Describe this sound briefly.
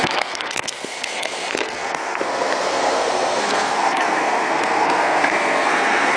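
Shallow, fast river rushing over rocks: a steady hiss of white water, close to the microphone.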